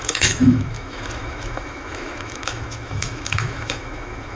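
Plastic wrap of a ream of copier paper being cut open with a small blade: a few faint, sharp clicks and crackles of the film, several close together in the second half.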